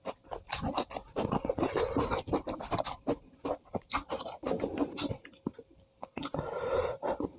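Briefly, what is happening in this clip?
Close-miked chewing of food by a person eating, with many short mouth clicks, in bouts separated by brief pauses.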